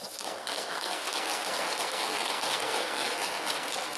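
Audience applauding, breaking out suddenly and keeping up steadily.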